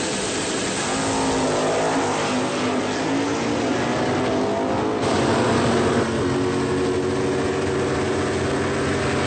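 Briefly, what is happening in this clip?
Drag race cars' V8 engines at the strip: a car accelerating hard at full throttle, its engine note climbing in pitch and dropping back at each gear change.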